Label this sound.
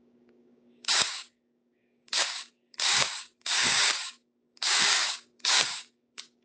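cordless drill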